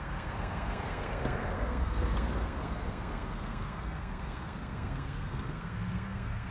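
Steady low outdoor rumble that swells about one and a half seconds in and then eases, with a few faint clicks over it.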